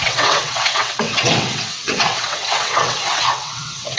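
Wooden spoon stirring and scraping a thick spice paste that is frying and sizzling in oil in a nonstick pan, in irregular strokes. The masala is being fried until the oil separates and rises to the top. The stirring stops shortly before the end, leaving a quieter sizzle, and then there is a single knock.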